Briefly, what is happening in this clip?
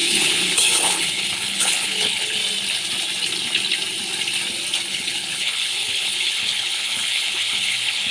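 Paneer cubes frying in hot oil in a wok.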